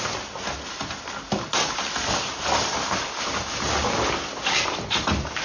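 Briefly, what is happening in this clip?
Rustling and shuffling of gear being handled.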